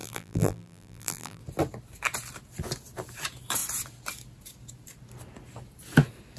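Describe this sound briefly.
Stiff game cards being slid off a playmat and stacked in the hands: soft, irregular rustles and taps.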